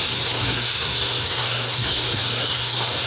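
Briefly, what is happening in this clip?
Pieces of hot Italian sausage sizzling steadily as they fry in their own fat in a non-stick skillet, with a few light taps of the spatula stirring them.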